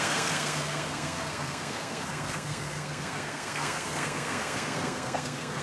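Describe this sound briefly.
Outboard engines of center console boats running past at speed, a steady drone that shifts in pitch, with wind on the microphone.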